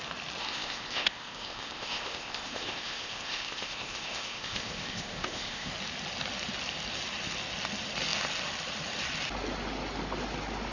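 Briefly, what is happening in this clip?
Snake meat simmering and sizzling in a wok of sauce over a wood fire: a steady watery hiss, with a few sharp knocks and scrapes of the stirring spoon against the pan.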